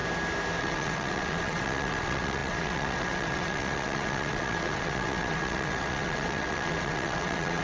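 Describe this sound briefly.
A heavy vehicle engine running steadily with a constant hum, as from the aerial platform truck or crane at work.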